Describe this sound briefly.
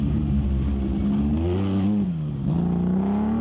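Lancia Stratos HF Group 4 rally car's Ferrari Dino V6 engine at full throttle, its pitch climbing in repeated rising sweeps and dropping back at each upshift.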